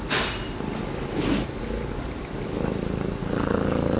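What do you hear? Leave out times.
Six-month-old gray tabby kitten purring close to the microphone.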